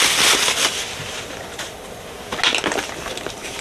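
White wrapping crinkling and rustling as it is pulled off a bag strap, busiest in the first second and then fading. A few sharp clicks follow about two and a half seconds in.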